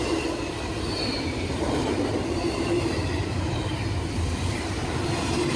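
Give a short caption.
Double-stack intermodal train's well cars rolling past at close range: a steady rumble and clatter of steel wheels on the rail.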